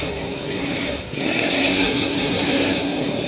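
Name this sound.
dirt bike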